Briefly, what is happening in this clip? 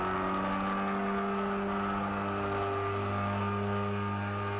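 Rotax 447 two-stroke twin engine of a powered parachute running at flight power as it flies low past.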